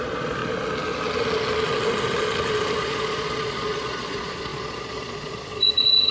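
Steady low whirring and hiss from a CRYSALYS 9500 controlled-rate freezer running at the end of its cooling ramp. About five and a half seconds in, a loud, high-pitched, steady beep starts: the freezer's end-of-program alarm signalling that the freezing program is over.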